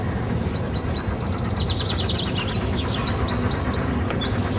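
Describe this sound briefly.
LMS Coronation-class four-cylinder Pacific steam locomotive No. 6233 Duchess of Sutherland working hard up a steep gradient, its exhaust a steady rush that grows louder as it approaches.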